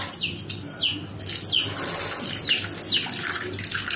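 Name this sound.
bird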